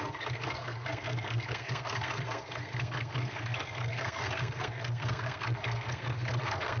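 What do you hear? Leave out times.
Cement mixer running steadily as a makeshift washing machine, its drum turning with a constant low hum. Water and clothes slosh and churn inside the drum.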